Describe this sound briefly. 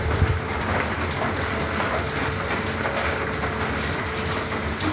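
Rain falling steadily on a corrugated tin roof.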